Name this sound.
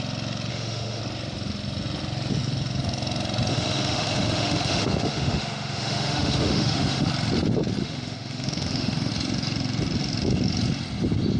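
garden tractor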